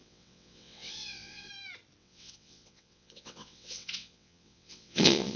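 Siamese kitten meowing once: a high call about a second long that rises and then falls slightly. Faint scuffs and rustles follow, then a loud short thump near the end.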